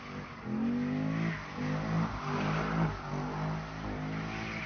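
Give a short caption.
Fifth-generation Chevrolet Camaro doing burnouts and donuts: the engine revs up and down hard while the rear tyres squeal and spin on the pavement.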